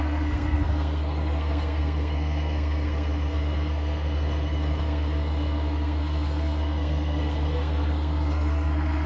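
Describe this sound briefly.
Steady low mechanical hum with a faint steady tone above it; the fire alarm is not sounding.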